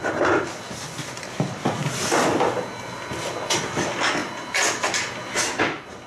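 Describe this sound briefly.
Hands handling a cardboard shipping carton sealed with packing tape: several sharp knocks and scrapes on the box.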